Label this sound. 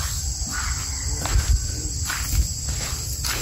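footsteps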